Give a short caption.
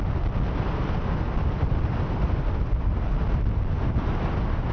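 Strong wind, sustained at about 40 mph, buffeting the microphone in a ground blizzard: loud, continuous rumbling wind noise.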